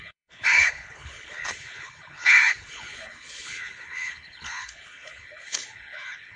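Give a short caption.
A large flock of crows calling at their evening roost: a continuous chorus of many cawing birds.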